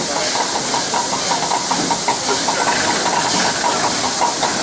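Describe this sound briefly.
LNER A4 class steam locomotive No. 4464 'Bittern' moving slowly tender-first, with steady hissing steam and its engine running, growing louder as it draws near.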